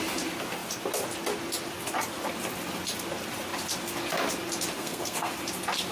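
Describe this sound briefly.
Irregular light clicks and taps of hand tools and metal parts being handled, over a faint steady hum.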